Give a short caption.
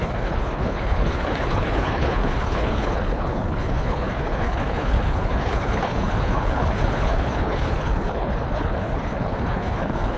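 Wind rushing and buffeting over the microphone of a camera riding on a flying model aircraft: a loud, unbroken rush with a heavy low rumble and a faint steady high whine.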